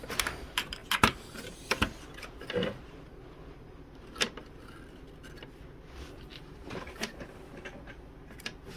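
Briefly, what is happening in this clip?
Small clicks and taps of thin laser-cut wooden model-kit parts being handled and pressed into their slots on a workbench.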